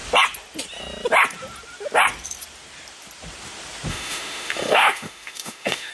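Small dog barking four times: three barks about a second apart, then a pause and one more bark about two and a half seconds later.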